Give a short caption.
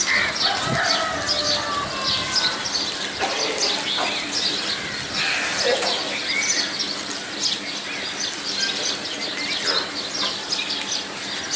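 Small birds chirping in the background: a dense, continuous stream of short high chirps, with a few lower gliding calls now and then.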